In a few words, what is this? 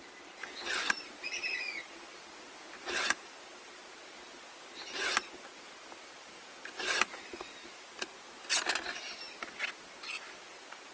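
utility knife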